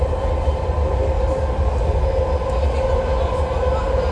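Inside a 1972 Rohr-built BART A car running at speed between stations: a steady deep rumble with a steady whine on top.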